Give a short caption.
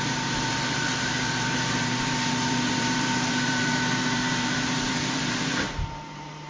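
Roomba s9 robot vacuum running as it drives back to its dock.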